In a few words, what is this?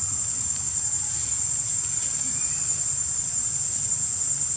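insects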